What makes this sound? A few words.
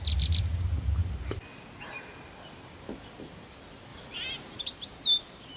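roe deer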